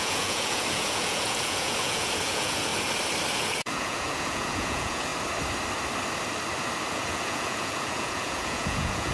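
Steady rush of a rocky mountain river and stream running over stones, with a momentary drop about four seconds in and a short low rumble near the end.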